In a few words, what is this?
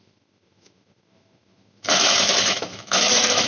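sewing machine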